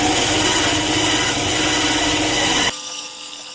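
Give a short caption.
9-inch benchtop band saw cutting a 5 mm carbon fiber plate.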